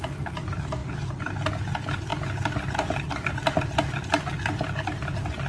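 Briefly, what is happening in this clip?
Wire whisk beating a thin flour batter in a bowl: rapid clicking and tapping of the wires against the bowl's sides.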